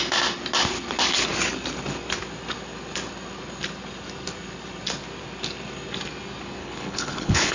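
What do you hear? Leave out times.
Irregular clicks and rustles of a phone being handled and carried about.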